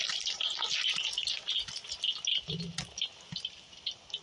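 Carrot strips deep-frying in hot oil in a kazan, sizzling and crackling with many small pops, busiest in the first second or two. A single sharp knock about three seconds in.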